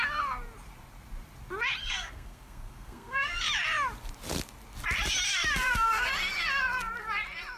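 Ginger cat meowing about five times, each call rising and falling in pitch; the longest, about five seconds in, draws out for nearly two seconds. A few dull knocks come in the middle.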